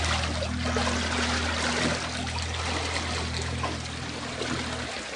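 Small motor driving a kayak along, a steady low hum over the churning and rushing of water in its wake. The sound grows fainter as the boat pulls away, and the hum stops about five seconds in.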